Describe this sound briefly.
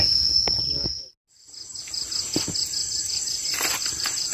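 A steady, high-pitched insect drone with scattered light ticks and rustles.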